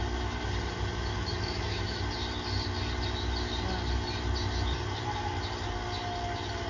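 Electric knapsack sprayer's battery-powered pump motor running with a steady hum, with water hissing from the wand nozzle. The spray is weak, and judging from the sound the owner puts the fault down to the pump motor.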